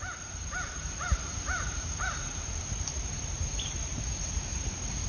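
A crow cawing five times in quick succession, about two calls a second, in the first half of the clip. Under it runs a steady high-pitched insect chorus.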